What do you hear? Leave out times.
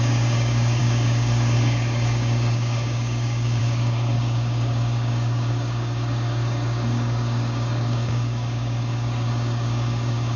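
Tormach PCNC 1100 CNC mill running steadily while a fine engraving bit cuts copper: a steady machine hum with a constant high hiss.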